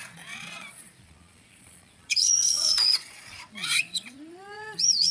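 Loud, high-pitched wavering calls come in two bouts, one a little over two seconds in and one near the end. Between them a lower call dips and then slides up in pitch.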